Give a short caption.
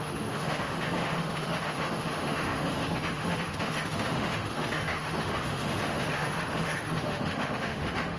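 Mine-train roller coaster climbing its lift hill: a continuous, dense clatter of the lift mechanism and wheels on the track, with a low hum underneath.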